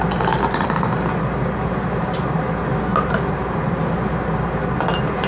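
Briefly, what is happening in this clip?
Kitchenware clatter as hot jam is ladled through a plastic canning funnel into glass half-pint jars.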